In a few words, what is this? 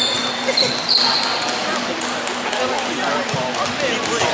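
basketball game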